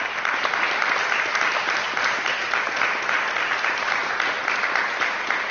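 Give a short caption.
Audience applauding.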